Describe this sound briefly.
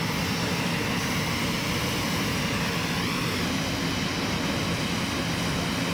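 Airbus A320-family airliner's jet engines running steadily at idle during de-icing: an unbroken rumble and whine.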